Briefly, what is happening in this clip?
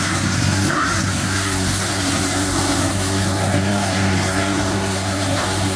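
Green Climber LV600 remote-controlled slope mower's Kohler engine running steadily under load while its MDB flail mulcher head shreds brush, a constant engine note under the rushing noise of the spinning flails.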